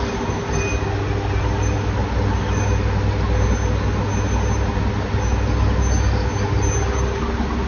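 A faint steady low hum of background noise, with scattered faint, brief high-pitched chirps and no distinct sound events.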